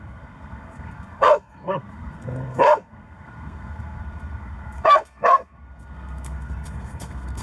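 A dog barking off to one side: five short, loud barks in two groups, about two seconds apart.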